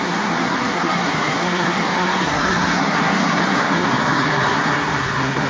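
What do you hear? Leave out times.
Road traffic and running vehicle engines.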